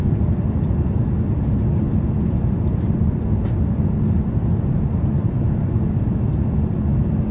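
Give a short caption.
Steady low rushing noise of airflow and engines inside the cabin of a Boeing 787-9 airliner descending on approach with flaps extended, with an even hum running under it.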